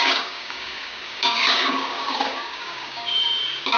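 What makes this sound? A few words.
spatula in wok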